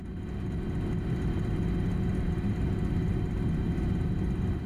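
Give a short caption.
Steady drone of an aircraft in flight heard from inside its cabin.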